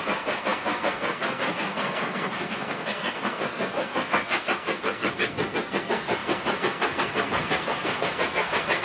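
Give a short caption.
Steam locomotive working a train of coaches, its exhaust beating in a fast, steady rhythm as it approaches and passes.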